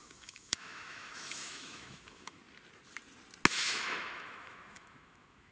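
Small Piccolo firecracker: two sharp clicks and a brief hiss as it is lit, then one sharp bang about three and a half seconds in, with a long echo fading away.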